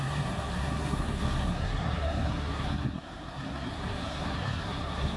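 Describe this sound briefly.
Caterpillar 3126 six-cylinder diesel engine of a GMC C7500 bucket truck running steadily.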